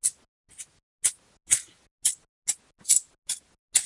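Toothbrush bristles flicked repeatedly with a finger to spatter gold paint: a run of short, faint flicks, about two a second.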